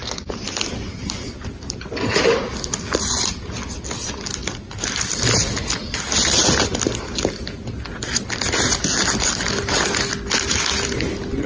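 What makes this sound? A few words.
paper packaging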